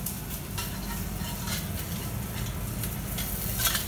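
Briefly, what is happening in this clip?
Food sizzling as it fries, with scattered sharp clicks and knocks over a steady low hum.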